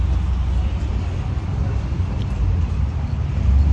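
Low steady rumble of road traffic, swelling louder near the end.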